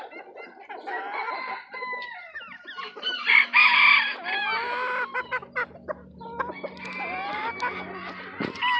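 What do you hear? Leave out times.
Chickens: roosters crowing over hens clucking.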